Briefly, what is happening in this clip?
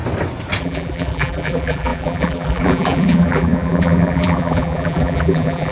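Two-foot-gauge steam train running on the line.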